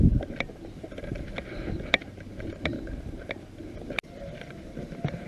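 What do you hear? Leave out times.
Beagle pack baying faintly in the distance while running a cottontail rabbit, under close crunching and sharp snapping of brush and twigs.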